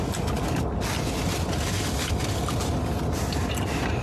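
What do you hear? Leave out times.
Food and its takeout packaging being handled: scattered light clicks and rustling.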